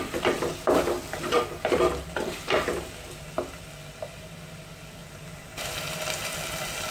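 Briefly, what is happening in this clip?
Wooden spatula knocking and scraping against a clay cooking pot while prawns are stirred in a sizzling masala.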